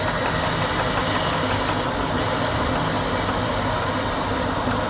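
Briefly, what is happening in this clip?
Metal lathe running steadily while a single-point tool turns a taper on a metal steam-nozzle blank: a continuous machine hum with cutting noise.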